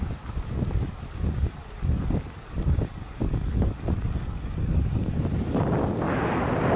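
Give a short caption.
Wind noise on the microphone of a bicycle-mounted camera while riding at speed on a wet road.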